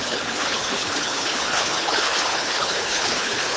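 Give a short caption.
Steady splashing and churning of shallow water as a dense mass of magur catfish fingerlings thrash around a man wading through the tank.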